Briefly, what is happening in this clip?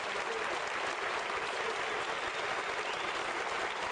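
Large auditorium audience of some three thousand giving a standing ovation: dense, steady applause that holds throughout.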